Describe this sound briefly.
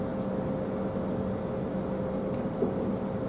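Steady mechanical hum with a faint high whine.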